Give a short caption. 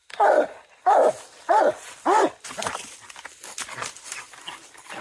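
Coonhound barking treed, standing up against the tree trunk.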